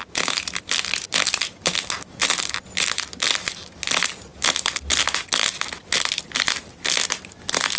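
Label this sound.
slime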